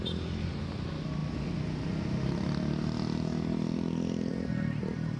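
Motorcycles passing close by on the road, their small engines running with a steady drone that shifts about three-quarters of the way through.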